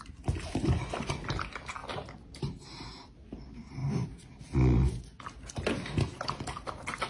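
A bulldog chewing and eating pieces of raw meat, with irregular wet, crackly mouth sounds and one louder, deeper sound about four and a half seconds in.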